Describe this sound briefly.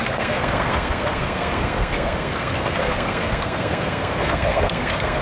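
Small waves lapping steadily on a stony lake shore, a constant watery wash with faint scattered splashes.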